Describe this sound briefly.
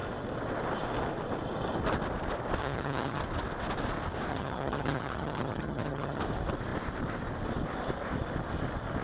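Wind blowing across the microphone.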